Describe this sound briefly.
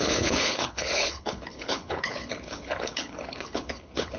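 Close-miked eating sounds: spicy mixed noodles (bibim guksu) being slurped up and chewed, with rapid wet mouth clicks.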